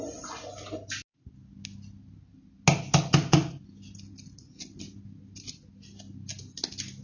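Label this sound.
eggshell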